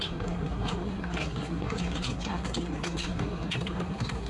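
Close-up mukbang eating sounds from several people eating crispy fried tilapia by hand: chewing, with irregular wet smacks and clicks of lips and mouths. A steady low hum runs underneath.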